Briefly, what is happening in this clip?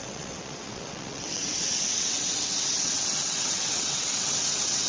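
Train running on the rails with a steady low rumble.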